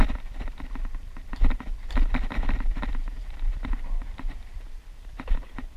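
Old Schwinn mountain bike rattling and knocking as it rides over a rough dirt trail with roots, with irregular clatter over a steady low rumble.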